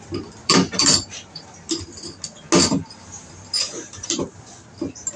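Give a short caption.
Irregular small clicks and knocks of pliers and wire against a plastic light-fixture base as a wire loop is worked onto a terminal screw.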